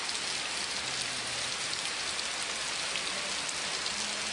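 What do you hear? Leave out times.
Steady rain falling on palm trees and wet, puddled ground: an even hiss that keeps up without a break.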